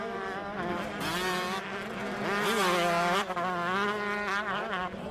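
Motocross dirt bike engines revving, their pitch rising and falling with throttle and gear changes over a steadier low engine note.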